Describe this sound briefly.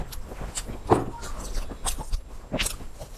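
Close-miked chewing and biting of soft, flaky pastries: irregular crumbly crackles and wet mouth clicks over a steady low hum.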